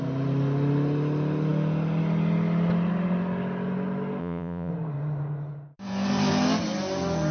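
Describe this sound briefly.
Drag race car engines running hard, their pitch repeatedly climbing and dropping as they rev and shift, more than one engine at once.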